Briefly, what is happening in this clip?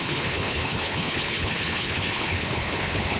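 Steady hiss and drone of running workshop machinery, with sandpaper rubbing over carved wood close by.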